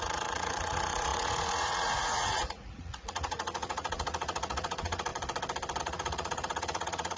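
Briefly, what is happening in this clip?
Fuel injectors firing rapidly on an injector cleaning and flow-testing machine.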